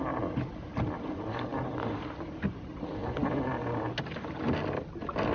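Anchor rope paying out over the side of a small boat, with scattered knocks and rubbing. Under it runs a steady low motor hum.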